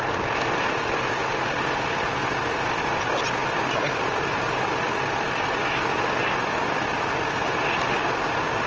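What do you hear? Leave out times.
Steady car cabin noise at about 90 km/h on wet asphalt: tyre and engine noise heard from inside the car, even throughout.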